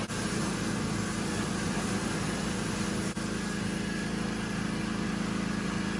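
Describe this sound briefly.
Pressure washer's small engine running steadily while its spray wand jets water onto a foam-covered car, with the hiss of the spray.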